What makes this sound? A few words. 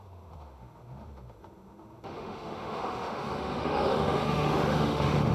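rally car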